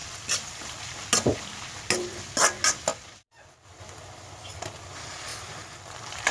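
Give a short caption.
Vegetables stir-frying in oil in a wok: a steady sizzle, with a spatula scraping and clanking against the pan in spells.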